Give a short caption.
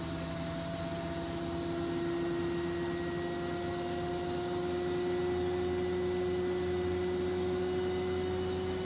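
Beko front-loading washing machine running with water in its turning drum: a steady motor hum with several whining tones that rise slowly in pitch.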